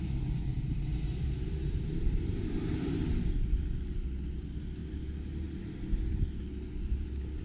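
Four-wheel drive's engine running under load as it drives up a soft sand track, with a steady low rumble. The revs rise and fall about three seconds in.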